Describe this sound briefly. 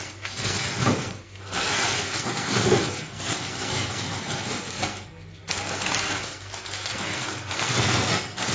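Plastic packaging of frozen food rustling and crinkling as bags are pushed and shuffled onto freezer shelves, rising and falling unevenly with a couple of short pauses.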